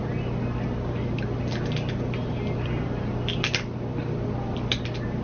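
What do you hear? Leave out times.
Cooked crab shell being cracked and picked apart by hand: a few sharp snaps and clicks, with soft wet squishing of the meat in between.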